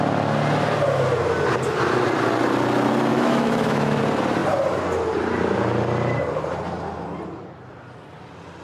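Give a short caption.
Scania 144L 530 truck's V8 diesel engine running under load as it rounds the roundabout and passes close by.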